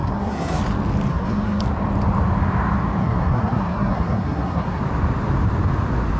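Wind buffeting the microphone outdoors: a steady low rumble with no break.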